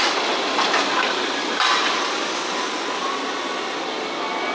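Road traffic passing close by: a steady rush of tyres and engines, with a few sharp clicks in the first two seconds.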